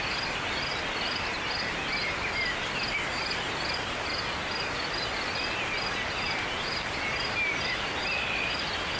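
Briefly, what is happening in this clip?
Outdoor wildlife ambience.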